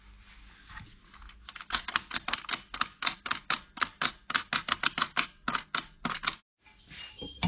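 A short hiss of contact-cleaner spray. Then a rapid run of sharp mechanical clicks, about four to five a second for several seconds, from a small switch in the turntable's wiring being worked back and forth to spread the cleaner. The clicking cuts off suddenly about six and a half seconds in.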